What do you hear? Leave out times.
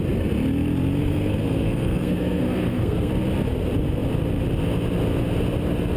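Enduro motorcycle engine running hard at speed on a dirt track, under heavy wind rush on the helmet-camera microphone.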